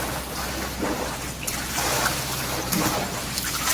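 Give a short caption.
Pool water splashing and lapping as a swimmer swims front crawl toward the microphone.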